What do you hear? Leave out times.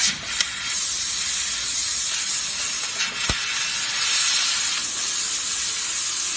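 Fiber laser cutting machine cutting sheet metal: a steady hiss and sizzle of the assist-gas jet and the burning cut at the nozzle, with a few short clicks.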